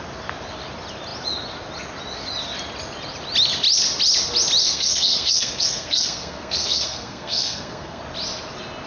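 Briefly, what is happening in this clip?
Wild birds chirping and calling over a steady background hiss.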